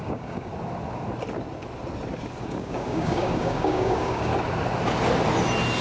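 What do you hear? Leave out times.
A crane's engine running steadily as a wrecking ball brings down a brick wall.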